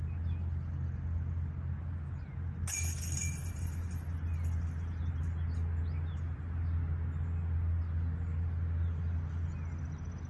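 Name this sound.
disc golf basket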